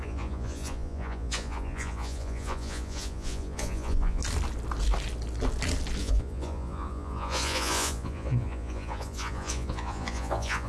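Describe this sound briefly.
Close-miked eating of spicy cold buckwheat noodles and kimchi: crunchy bites and chewing.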